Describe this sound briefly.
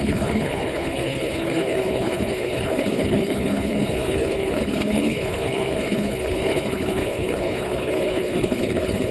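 Dirt bike engine running under load on a rocky trail, its pitch dropping and climbing again several times as the throttle is backed off and reopened.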